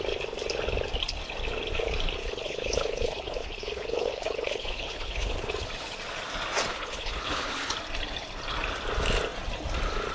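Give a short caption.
Frogs croaking in a pond during mating.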